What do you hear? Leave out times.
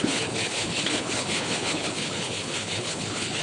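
Sponge duster wiping a whiteboard: faint, quick back-and-forth rubbing strokes as the writing is erased.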